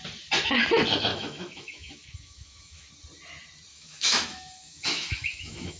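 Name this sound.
sneeze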